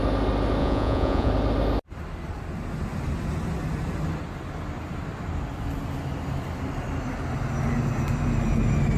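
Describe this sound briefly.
Orion VII city transit buses running at a curbside stop. One pulls away with a whine that falls in pitch.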